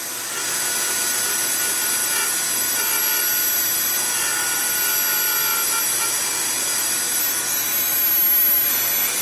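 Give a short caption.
Dremel rotary tool in a miniature plunge-router base running steadily with a high whine as it routes out an Abalam (laminated abalone) fretboard inlay, mixed with a shop vacuum sucking up the pearl dust at the cut.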